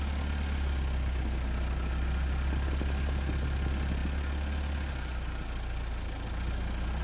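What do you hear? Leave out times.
Mitsubishi Pajero 4's 3.2 diesel engine running steadily at low speed as the SUV drives through snow, heard close to the front wheel with tyre noise in the snow.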